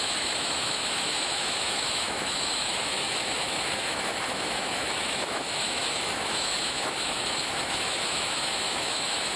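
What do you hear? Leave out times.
Steady rushing noise of airflow and the electric motor and propeller of an FPV Raptor RC plane in flight, picked up by its onboard GoPro Hero2.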